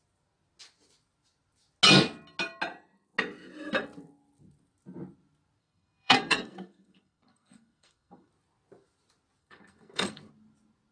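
Clinks and clunks of a glass bowl being set into a microwave oven and the microwave door being shut, with three loudest knocks about two, six and a half and ten seconds in. A short high beep from the microwave's controls near the end.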